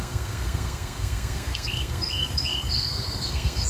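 A bird calling faintly in a garden: three short, evenly spaced chirps about two seconds in, then a brief higher trill, over a low steady outdoor rumble.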